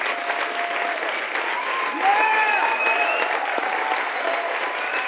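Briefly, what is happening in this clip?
A concert audience applauding steadily.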